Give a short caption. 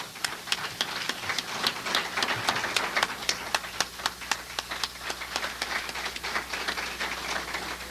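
An audience clapping.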